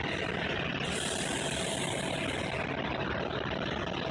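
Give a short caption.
Helicopter engine and rotor noise heard inside the cabin in flight: loud and steady, with a constant low hum.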